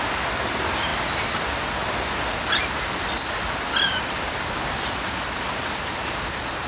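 Cockatiels giving about half a dozen short chirps, the loudest a little before the middle, over a steady hiss of falling rain.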